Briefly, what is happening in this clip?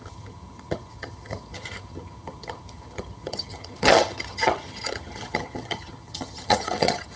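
Gloved hands handling and opening a cardboard trading-card box: scattered taps, rubs and rustles of card.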